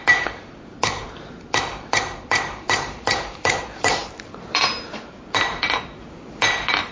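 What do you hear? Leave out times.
Blacksmith's hand hammer striking a red-hot steel bar on an anvil, about twenty blows at an uneven, slowing pace, many with a short ring from the anvil, while rounding off the corners of a forged leaf blank.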